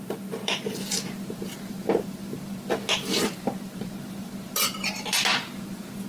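A metal butter knife clinking and tapping against a cooktop and dishes while a stick of butter is cut into chunks: about half a dozen separate sharp clicks, the loudest pair near the end, over a steady low hum.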